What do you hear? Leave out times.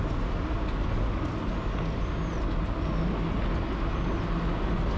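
Riding noise from a moving bicycle: a steady low rumble of wind and tyres on the road.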